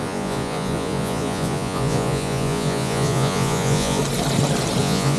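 Water pouring and splashing from a fountain spout into a pool, steady, getting a little louder partway through.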